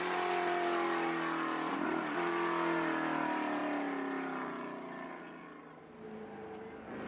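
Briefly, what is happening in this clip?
Racing car engines at high revs, several cars accelerating and passing one after another.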